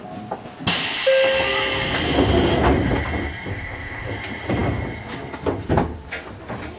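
Sudden hiss of compressed air about a second in, lasting about two seconds, as the Seibu 101-series train's pneumatic doors close. A low rumble follows and fades, with a few sharp clunks.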